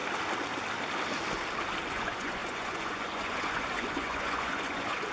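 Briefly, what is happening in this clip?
Woodland brook rushing steadily over rocks, ledges and small cascades.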